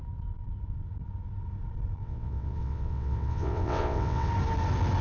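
Diesel freight locomotives running past close by, their rumble growing louder as they arrive, with a short horn sounding just before they draw level.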